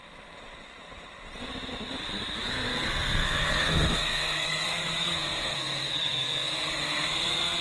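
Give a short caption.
FPV quadcopter's brushless motors heard through the action camera mounted on the drone. They spin steadily at idle while it sits on the ground.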